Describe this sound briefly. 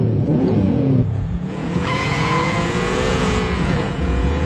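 A Subaru Impreza's engine revving and accelerating hard, its pitch climbing and falling back through gear changes.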